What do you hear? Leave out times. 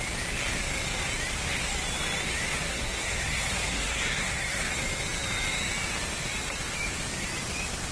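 Blade Nano micro RC helicopter in flight, doing flips and inverted half circles: a thin, high motor and rotor whine that repeatedly swoops up and down in pitch as it manoeuvres, over a steady low rumble.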